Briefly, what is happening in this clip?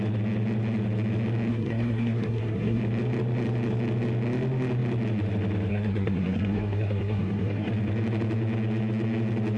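Hexacopter's six brushless motors and 10-inch propellers droning loudly in flight, heard up close from a camera on the frame.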